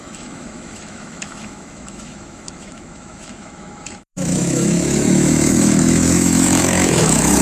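A quiet steady outdoor hum with a few faint ticks, then, after a sudden cut about three and a half seconds in, a motor vehicle engine running loudly close by, growing louder toward the end.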